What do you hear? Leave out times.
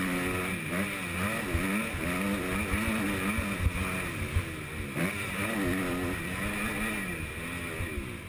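2013 Kawasaki KX250F's single-cylinder four-stroke engine being ridden hard, its revs rising and falling again and again through the corners and bumps.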